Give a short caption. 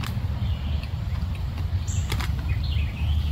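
Woodland ambience: small birds chirping now and then over a steady low rumble, with a few faint clicks.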